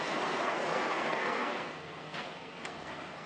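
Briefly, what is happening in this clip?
Hitachi ZX650LCH excavator's engine running with a steady hum while twisted steel scrap scrapes and clatters in its demolition crusher jaws.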